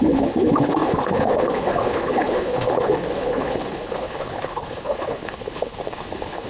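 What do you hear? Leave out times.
Muffled underwater bubbling and water noise heard through an action camera's waterproof housing.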